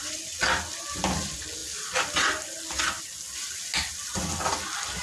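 Metal spoon stirring and scraping a crumbly halwa mixture in a metal frying pan, with a faint sizzle underneath. The scrapes come unevenly, about seven of them, with a sharp clink of spoon on pan about four seconds in.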